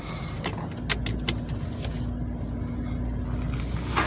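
Car engine running, heard inside the cabin as a steady low hum that strengthens about a second in, with a few sharp clicks in the first second and a half.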